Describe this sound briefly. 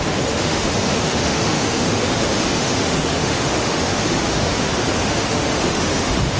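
Waterfall pouring over rock ledges into a pool.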